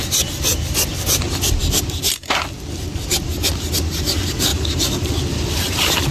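Small knife slicing and scraping the thick skin off a white pumpkin (ash gourd) in a run of short rasping strokes, with a brief gap about two seconds in, over a low steady rumble.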